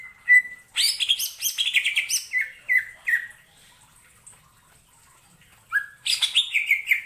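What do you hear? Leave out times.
Caged male cucak ijo (green leafbird) singing in loud phrases. Each phrase is a fast run of short whistled notes that steps down in pitch.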